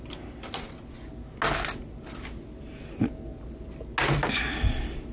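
Crochet hooks clinking and clattering as they are rummaged through in search of one size: a few light clicks, a sharp clack about one and a half seconds in, and a louder clack about four seconds in with a brief ringing after it.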